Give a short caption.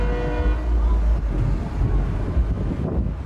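Car-meet background noise with a steady low rumble.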